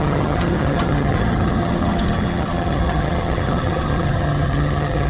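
Cessna Grand Caravan's Pratt & Whitney PT6A turboprop winding down after shutdown, its tones slowly falling in pitch and the level dropping about a second in. A few faint clicks sound over it.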